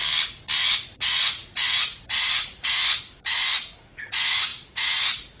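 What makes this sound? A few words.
shrike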